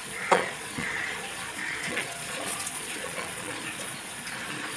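Urad and moong dal vadas deep-frying in hot oil, a steady sizzle with the oil bubbling, and a sharp click about half a second in.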